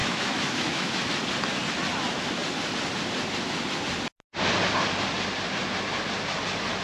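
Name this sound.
waterfall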